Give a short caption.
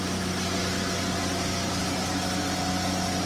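Diesel engine of an Airman PDW280 engine-driven welding generator running steadily under load while it powers a stick-welding arc.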